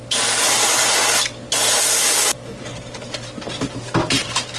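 Airbrush spraying paint in short bursts of hiss with brief stops between, cutting off about two and a half seconds in. Quieter handling sounds follow, with one light knock about four seconds in.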